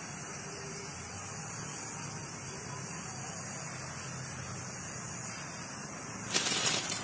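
A steady high hiss, then about six and a half seconds in, loud crackling and rustling of footsteps and movement through dry grass and leaf litter.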